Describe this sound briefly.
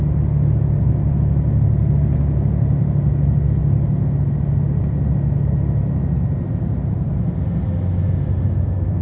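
A 2009 NABI 40-SFW transit bus's Cummins ISL9 diesel engine running under way, heard from inside the bus as a steady low drone.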